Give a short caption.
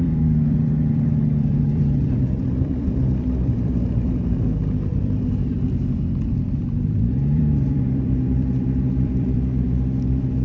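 Snowmobile engine running at low speed.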